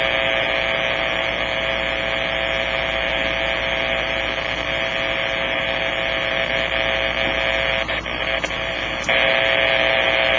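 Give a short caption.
Powerline noise received on a Kenwood amateur-radio transceiver in AM mode near 50 MHz: a steady harsh buzz with a hum of steady tones from the radio's speaker, the interference of a faulty power-line component.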